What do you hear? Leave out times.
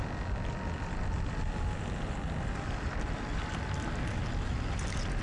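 Wind rumbling on the microphone over open water.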